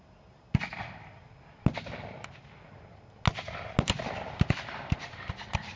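Black-powder muzzle-loading muskets firing blank charges: a single shot about half a second in, another a second later, then a ragged, uneven run of many shots from about three and a half seconds in, each shot followed by a short echo.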